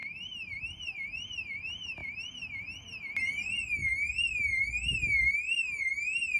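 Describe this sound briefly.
Car anti-theft alarm siren wailing.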